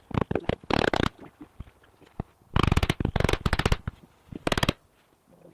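Cordless impact driver hammering screws into the wood panels: a rapid clatter lasting about a second near the middle, then a shorter burst, after a few scattered knocks of the wood panels being handled.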